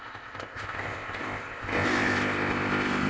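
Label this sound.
motorcycle engine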